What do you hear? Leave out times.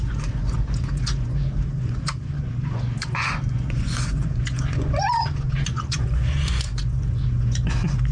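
Close-up chewing and lip-smacking of people eating roasted quail by hand, many short wet clicks over a steady low hum.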